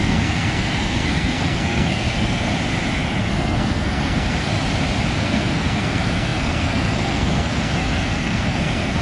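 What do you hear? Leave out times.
Waterfall in heavy flow: a steady, unbroken rush of falling water.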